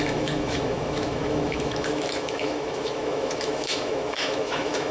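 Boiled shellfish shell being cracked and pulled apart by hand: faint small cracks and clicks, with two sharper cracks about four seconds in, over a low steady hum.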